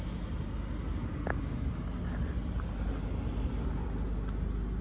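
International 4300's DT466 inline-six turbo diesel idling steadily as a low rumble, with one faint click about one and a half seconds in.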